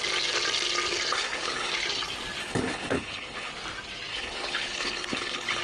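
Chicken pieces deep-frying in hot oil, a steady sizzling hiss. Two sharp clicks about three seconds in, a short moment apart.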